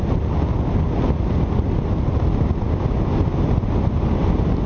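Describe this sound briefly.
Steady wind rush on the microphone of a bass boat running at speed, mixed with the drone of its 150 hp outboard motor and the hull's water noise.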